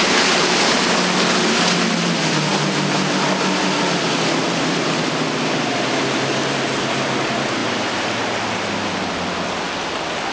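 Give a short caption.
Rushing water from waves and boat wake.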